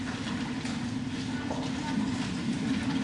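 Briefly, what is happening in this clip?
Steady low rumbling hum of room noise in a church.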